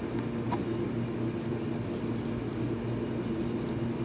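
Steady low hum with faint light clicks and crinkles of clear plastic packaging being handled.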